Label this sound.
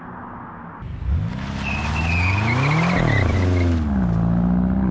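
car exhaust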